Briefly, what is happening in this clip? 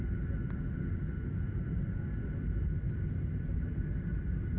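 Cabin noise of a Boeing 737-900ER rolling along the runway after landing: a steady low rumble from the wheels and airframe, with a steady high whine from its CFM56-7B engines.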